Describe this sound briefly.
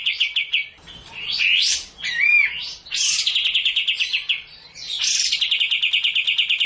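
Kapas tembak bulbul singing.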